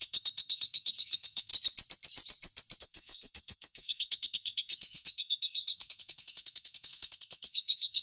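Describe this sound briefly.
Lovebird chattering in a long, unbroken run of rapid, high-pitched notes: the 'ngekek panjang' call.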